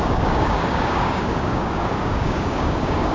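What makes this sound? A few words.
surf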